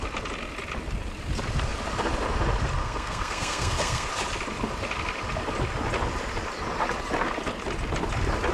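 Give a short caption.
Riding noise of a Husqvarna electric mountain bike on a rough trail: wind buffeting the camera microphone over the rumble and rattle of the tyres and bike, with a faint steady whine, rising and easing as the pace changes.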